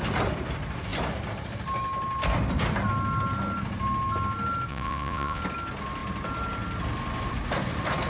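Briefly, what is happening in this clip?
Front-loader garbage truck (Autocar with a McNeilus body) running its hydraulic arms to lift a dumpster over the cab: the engine revs up while the arms raise, and loud bangs come as the container is shaken and knocked empty.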